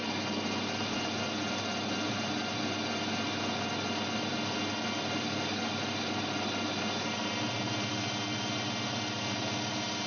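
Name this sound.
metal lathe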